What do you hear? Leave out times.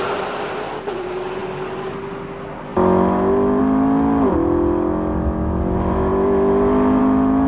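McLaren 12C twin-turbo V8 engines at speed on a track. The engine note climbs through the revs and drops sharply at each upshift.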